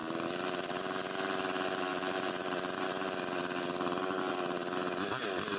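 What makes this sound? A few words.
chainsaw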